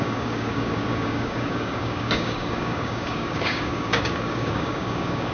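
A steady machine hum, a low drone with a thin high whine over it, with a few faint clicks about two and a half and three and a half seconds in.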